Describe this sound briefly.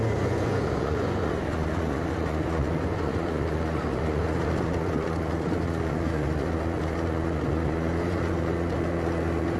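Motorcycle engine running steadily at riding speed, heard from on the bike over road and wind noise; its pitch shifts a couple of times as the rider eases off and speeds up again.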